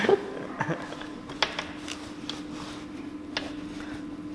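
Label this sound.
wrench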